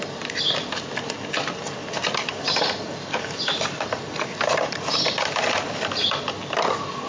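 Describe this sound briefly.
Irregular sharp plastic clicks and taps from a Hyundai Veloster folding side-mirror motor unit being handled and seated into the mirror housing.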